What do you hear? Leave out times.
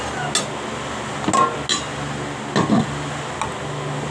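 Dishes and cutlery clinking and knocking on a table as a meal is set out: a string of sharp clinks and taps.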